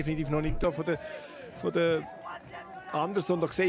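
A man's voice talking faintly, well below the level of the surrounding commentary.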